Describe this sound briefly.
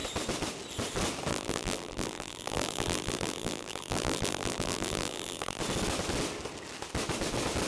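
Fireworks display.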